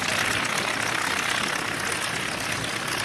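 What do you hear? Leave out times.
Grumman FM-2 Wildcat's nine-cylinder Wright R-1820 Cyclone radial engine and propeller running steadily at low power as the fighter rolls along the runway.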